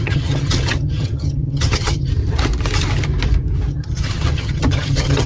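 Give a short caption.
Paper seed packets rustling and crinkling as hands leaf through a bundle of them, a run of irregular light rustles and small clicks.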